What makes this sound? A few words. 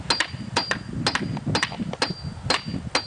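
hammer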